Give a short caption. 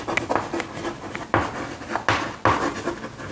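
Chalk writing on a chalkboard: short, irregular taps and scratching strokes as words are written.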